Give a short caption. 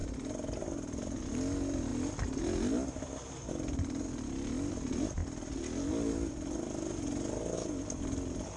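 Beta Xtrainer 300's two-stroke single-cylinder engine revving up and down as the bike climbs a rocky trail, the throttle opened and closed in short bursts, with knocks and clatter from the bike working over the rocks.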